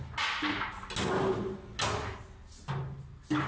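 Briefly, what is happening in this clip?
Stud-welder dent puller with a slide hammer working a dent out of a steel car door skin.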